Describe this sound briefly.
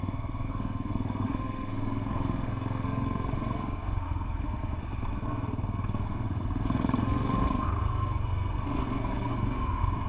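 Motorcycle engine running steadily, its level and pitch changing only slightly.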